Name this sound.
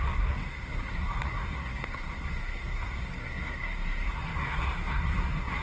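wind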